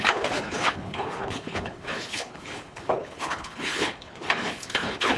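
Irregular scraping and knocking of a steel bar prying against a rusty pickup frame bracket, metal grating on metal in uneven strokes.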